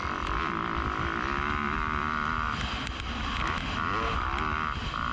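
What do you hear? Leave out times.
Motocross dirt bike engine running hard, its pitch rising and falling as the throttle is worked and gears change while the bike is ridden around the track.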